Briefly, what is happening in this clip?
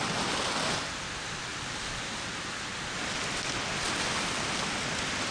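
Steady hiss of rain, with stiff, crinkly tent fabric being handled over it.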